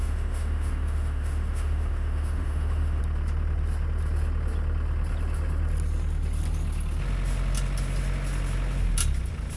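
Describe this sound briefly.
Open vehicle driving.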